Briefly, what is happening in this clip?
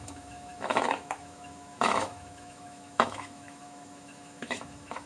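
Soft wet squelches of a cutlet being turned and lifted by hand in thick batter in a steel bowl.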